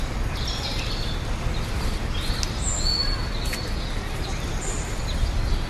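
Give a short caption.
Park ambience: birds chirping in many short calls over a steady low rumble.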